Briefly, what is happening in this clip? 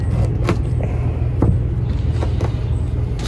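A knife cutting the heads and tails off rainbow trout on a wooden picnic table: a handful of short, sharp knocks as the blade goes through and strikes the boards, over a steady low hum.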